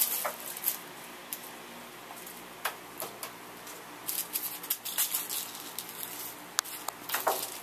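Kittens playing on a hard vinyl floor: light, scattered taps, scuffs and patter of paws and stuffed toy mice being batted about, busier in the second half.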